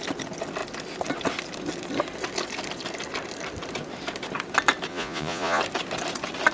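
Wire whisk beating in a stainless steel pot, making rapid, irregular clicks and scrapes, while egg yolks and sugar are tempered with hot cream poured in from a measuring cup.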